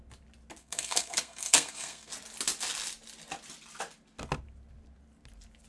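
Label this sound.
card pack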